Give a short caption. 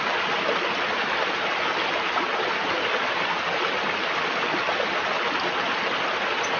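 Shallow stream flowing steadily over rocks, a continuous even rush of water.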